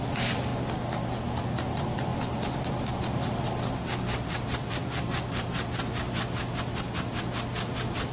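Fine-mesh metal sieve being tapped or shaken to sift flour and cocoa powder: faint, quick, even ticks, about five a second, starting about a second in.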